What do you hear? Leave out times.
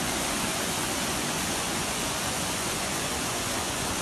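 Waterfall: a steady rush of water cascading over rock.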